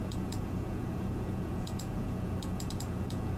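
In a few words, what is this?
computer mouse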